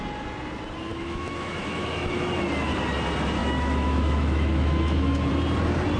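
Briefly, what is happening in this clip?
Side-loader garbage truck pulling away and driving past, its engine and drivetrain running under load. The pitch rises and falls as the truck accelerates and changes gear.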